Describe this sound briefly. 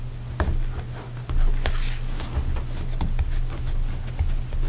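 Fingertips pressing and rubbing a strip of washi tape down onto a paper journal page, a soft scratching rustle with small clicks.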